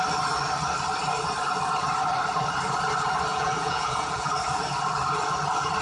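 Gas torch flame burning steadily, a constant rushing hiss with a low hum underneath.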